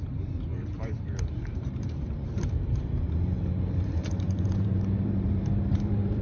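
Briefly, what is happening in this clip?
Inside a moving car: a steady low rumble of engine and road noise while driving.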